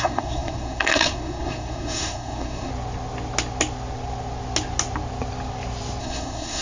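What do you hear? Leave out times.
Scattered sharp clicks and taps as a small LED flashlight and its gooseneck mini tripod are handled and adjusted.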